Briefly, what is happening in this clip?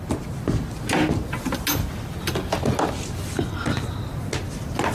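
A series of irregular knocks, taps and clatters, about a dozen short sharp strokes at uneven intervals, as objects are handled and set down.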